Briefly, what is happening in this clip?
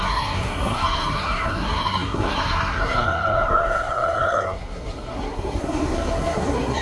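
Roller coaster riders on Expedition Everest screaming in long, held yells over a steady low rumble of wind on the microphone and the moving train.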